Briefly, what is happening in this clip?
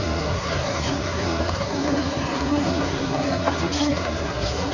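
Liebherr 746 crawler dozer working, its diesel engine running steadily under load with a steady hum.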